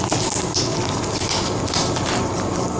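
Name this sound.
handling noise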